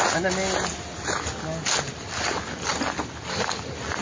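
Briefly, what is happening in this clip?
Footsteps of someone walking through orchard grass: irregular soft steps.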